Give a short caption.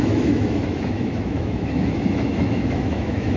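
Container freight train passing at close range on the adjacent track.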